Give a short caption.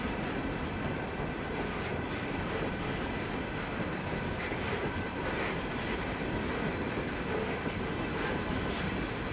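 Norfolk Southern coal gondola cars rolling past: a steady rumble and clatter of steel wheels on the rails, with faint steady high tones above it.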